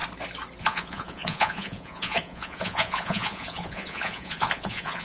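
A baby splashing bathwater with his hands in a plastic infant tub: a quick, irregular run of slaps and splashes.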